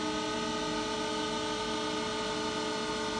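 Wood CNC lathe running, its motors giving a steady whine of several tones over a broader machine hiss.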